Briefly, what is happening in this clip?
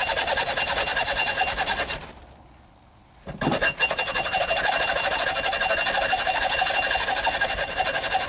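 Hacksaw cutting through a steel 12-gauge Mossberg 500 shotgun barrel: a fast, steady back-and-forth rasp with a high metallic ring.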